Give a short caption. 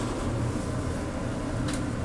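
Steady indoor room noise with a constant low hum, broken by a few sharp clicks.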